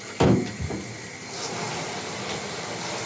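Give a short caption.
Tap water running steadily.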